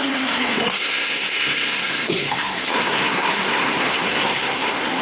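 Semi-automatic liquid filling machine dispensing a shot: a sharp click about a second in opens a louder hiss of liquid that lasts over a second, then another click cuts it back to a steady rushing noise.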